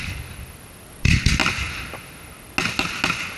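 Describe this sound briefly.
Aerial firework shells going off.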